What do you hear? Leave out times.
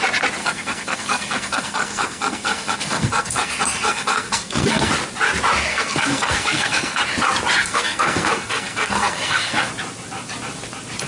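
Dogs, a husky among them, panting hard during rough play-wrestling, with several short, sharper and louder sounds.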